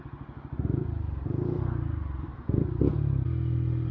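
Yamaha MT-125's 125 cc single-cylinder engine under way, pulsing evenly at low revs, then pulling harder about a second in. There is a short break in the sound just past the middle, then it settles into a steady drone.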